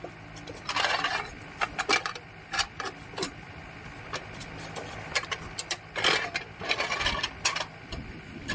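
Steel towing-dolly side bars being slid out and set to their widest setting: scattered metal clicks and clanks with a few short scraping bursts, over a faint steady low hum.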